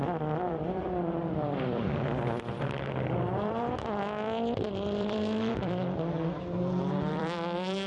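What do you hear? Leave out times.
Rally cars' engines driven hard through corners, each rising in pitch under acceleration and dropping at the gear changes and lifts, one car after another, with some tyre squeal.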